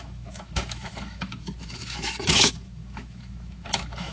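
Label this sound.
bag rustling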